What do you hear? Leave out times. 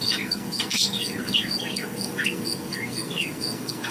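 Birds chirping: many short, high, quickly falling chirps scattered throughout.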